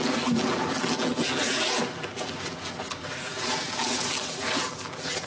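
A zipper on a school bag pulled open for about two seconds, then fainter rustling of paper as exam sheets are taken out.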